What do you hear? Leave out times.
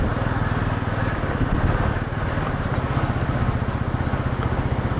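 Motorcycle engine running at low revs as the bike rolls over a rough, stony dirt track, under a steady rush of wind and road noise.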